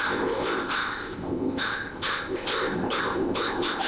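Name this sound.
human voice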